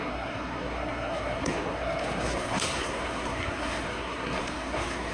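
Sheets of paper rustling as they are lifted and laid on a desk, with two sharp clicks about one and a half and two and a half seconds in, over a steady background hum.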